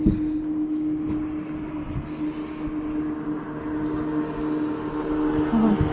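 A steady mechanical hum at one pitch, growing louder over the last couple of seconds, with a light knock about half a second in.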